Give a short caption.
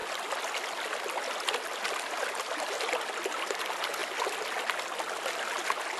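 Small creek running steadily, a constant rush of trickling water.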